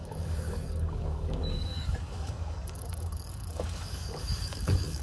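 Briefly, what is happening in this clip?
Low, steady rumble of wind and water against a small boat's hull while a fish is being fought. Two sharp knocks come in quick succession late on.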